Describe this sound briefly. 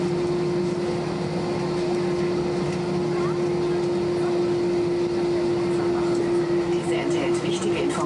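Airbus A320-214 cabin while taxiing, its CFM56 engines at idle: a steady drone with one strong constant tone over a lower hum and a broad hiss.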